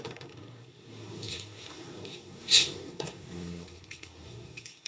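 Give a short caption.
Two Beyblade Burst spinning tops whirring in a plastic stadium, clacking sharply against each other and the stadium walls.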